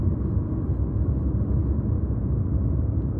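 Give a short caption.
Steady low road rumble inside the cabin of a moving Honda car.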